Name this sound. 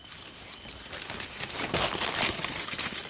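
leaf rustling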